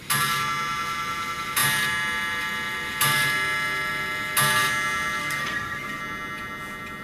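The coiled 'Adler Gong' spring of an old Mauthe pendulum clock movement is struck four times by its hammer, about a second and a half apart: the clock striking four o'clock. Each stroke is a ringing chime of many tones that fades slowly, and the escapement ticks faintly underneath.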